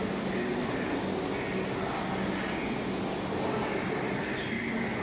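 New York City subway trains in an underground station: a steady loud rumble of steel wheels on rails with a low, even hum underneath.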